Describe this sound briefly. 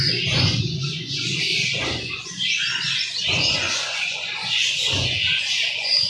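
Small birds chirping, a steady high twittering, with a few soft taps.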